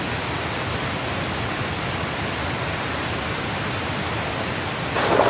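Rushing whitewater of river rapids and a waterfall, a steady roar that turns abruptly louder and brighter about five seconds in.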